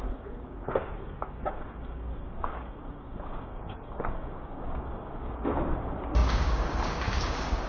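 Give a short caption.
Footsteps and scuffing over a debris-strewn floor with scattered clicks and knocks.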